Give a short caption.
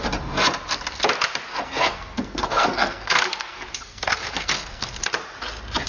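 Rusty outer sill panel of a Mk1 Mazda MX-5 being prised and pulled away from the inner sill, with thick body filler cracking and crunching and corroded metal scraping and creaking in a dense, irregular crackle. The sill was a bodged repair held mostly by filler.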